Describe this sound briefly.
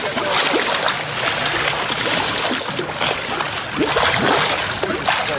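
Water rushing and splashing along the bow of a slow-moving motor boat, a steady wash without any sharp single event.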